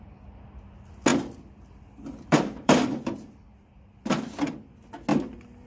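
Red-hot steel flatter hammer head plunged into warm quenching oil for hardening: five short, sharp bursts of noise, about a second apart, as the hot steel goes into and is moved in the oil.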